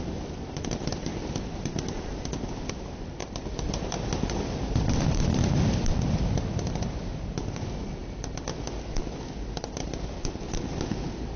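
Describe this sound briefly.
Aerial fireworks bursting.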